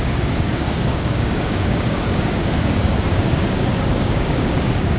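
Motorbike and car traffic at a busy intersection: a steady low rumble of engines and road noise close around.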